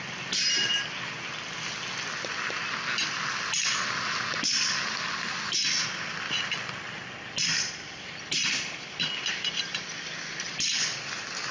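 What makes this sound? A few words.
sledgehammer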